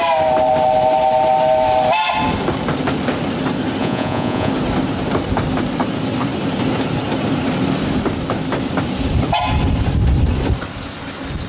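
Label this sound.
steam train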